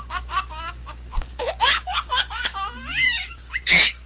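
A person laughing in rapid, repeated bursts, with a louder burst near the end.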